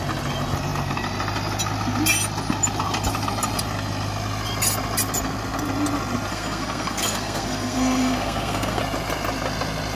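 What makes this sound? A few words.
tractor engine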